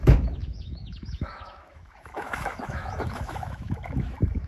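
Sounds of a small fishing boat on the water: one sharp knock just after the start, then faint water sloshing and small knocks. A quick run of high chirping notes comes in the first second or so.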